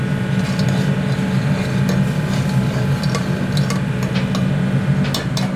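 A steel ladle stirring and scraping thick misal gravy in an aluminium pot, with scattered sharp clicks of metal on the pot, over a steady low hum.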